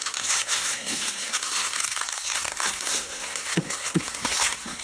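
Bubble wrap crinkling and crackling as a die-cast toy car is worked out of it by hand, with two louder snaps close together about four seconds in.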